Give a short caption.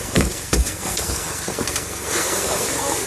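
A boat engine running steadily with a low hum.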